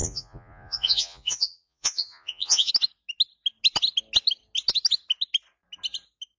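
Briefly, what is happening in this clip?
European goldfinch singing: a rapid, continuous twittering of high chirps and trills with brief pauses.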